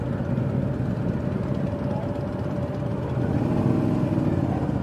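Motorcycle engine running at low speed, from a 2015 Triumph America's 865cc air-cooled parallel twin, heard through a helmet-mounted microphone. A louder engine note swells briefly about three and a half seconds in.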